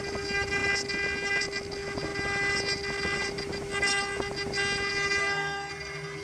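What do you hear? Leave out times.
Spindle of an AccTek CNC wood router running at a steady high-pitched whine while its engraving bit carves a relief into a wood block.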